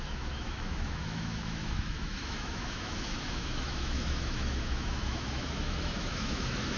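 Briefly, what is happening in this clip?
Cars driving past on a rain-soaked street, tyres hissing on the wet road, over the steady noise of heavy rain, with a low rumble underneath.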